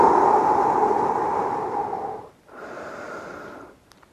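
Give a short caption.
A man taking slow, deep breaths to recover between exercise sets.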